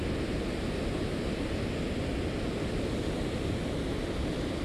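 Steady rush of river water pouring over a spillway and churning below it, an even roar without breaks.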